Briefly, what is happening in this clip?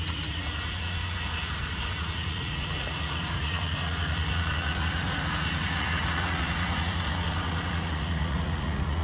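Model LNWR 'DX Goods' 0-6-0 locomotive running along garden railway track: a steady low hum and rumble of the running train.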